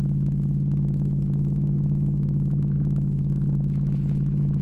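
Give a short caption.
Plow truck's engine and drivetrain running at a steady cruise, heard inside the cab as a loud, even low drone with no change in pitch.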